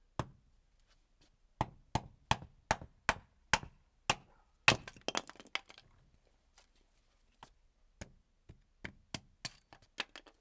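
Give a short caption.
Axe splitting kindling on a wooden stump chopping block.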